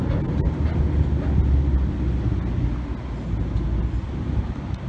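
Open-sided tour tram rolling along a town street, heard from aboard: a steady low rumble of its tow vehicle's engine and tyres.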